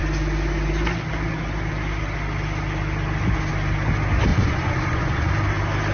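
Diesel engine of a rotary piling rig running steadily, its note shifting about a second in. There are a couple of short knocks, one about a second in and one near the middle.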